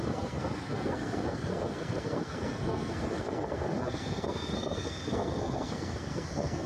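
Motorcycle running on the road with heavy wind buffeting on the microphone, and a short horn toot just before the end.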